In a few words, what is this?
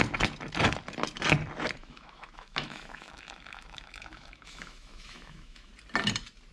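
kitchen tongs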